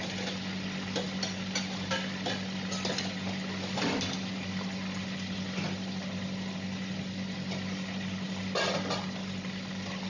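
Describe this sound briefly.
Metal spatula and slotted skimmer clinking and scraping against a wok while food is stirred, with several sharp clanks spread through, over a steady low hum.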